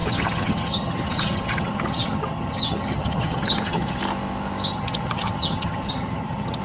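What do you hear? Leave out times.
Diluted rooting-hormone solution poured in a thin stream from a plastic jug onto soaked coir potting mix, trickling and splattering with irregular drips.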